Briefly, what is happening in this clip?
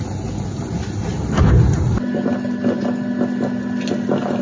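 Spring rolls shallow-frying in oil in a ceramic frying pan, with a fine steady crackle, as chopsticks lift them out and clink against the pan and a ceramic bowl.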